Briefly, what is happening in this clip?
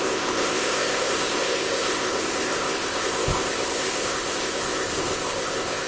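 Handheld hair dryer running steadily, blowing hot air.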